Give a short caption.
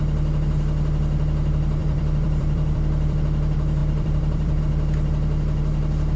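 NefAZ-5299 city bus engine idling steadily while the bus stands still, a low even hum heard from inside the cabin.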